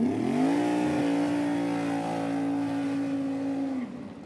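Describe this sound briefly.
Drag race car's engine idling.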